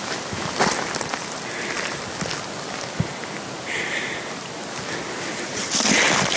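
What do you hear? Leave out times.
Footsteps of a person walking slowly over a forest floor of needles, twigs and deadwood, with irregular crunches and snaps and conifer branches brushing past.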